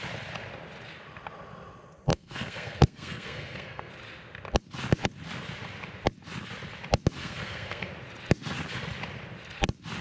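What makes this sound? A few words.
rifle gunfire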